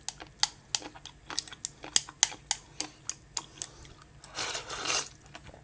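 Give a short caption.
A person eating ochazuke with crisp pickled white gourd (uri no teppouzuke), crunching with many quick, sharp bites.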